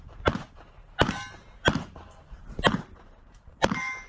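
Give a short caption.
Pistol fired in rapid strings during a USPSA practical-shooting stage. Sharp shots come mostly in quick pairs.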